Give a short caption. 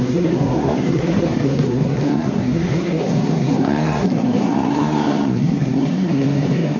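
Small dirt bike engines revving up and down as the bikes ride through mud, their pitch rising and falling with the throttle and at times overlapping.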